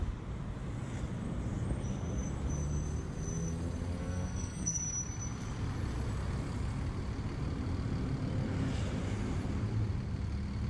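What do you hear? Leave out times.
City bus engine running as the bus pulls in.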